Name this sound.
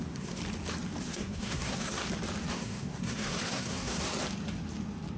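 plastic bag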